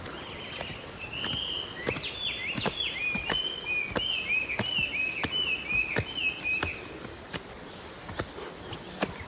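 Footsteps climbing earth-and-timber trail steps, sharp scuffs and taps about every half second. A bird sings a rapid run of short, down-slurred whistled notes over them, stopping about six and a half seconds in.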